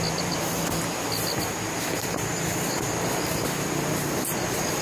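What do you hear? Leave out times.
Insects calling in forest.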